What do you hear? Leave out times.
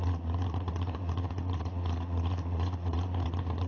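Pro stock pulling tractor's diesel engine idling steadily, close up behind its twin exhaust stacks, with a deep even note that holds unchanged.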